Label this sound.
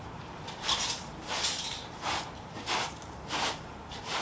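broom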